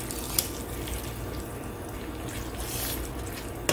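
Ladle stirring cabbage soup in a stainless steel pot, with a few light clicks against the pot, over a low steady hum.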